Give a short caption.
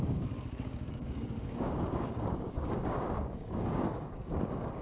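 Dirt bike engine running at low speed with uneven throttle, its loudness rising and falling, along with a few sharp clicks.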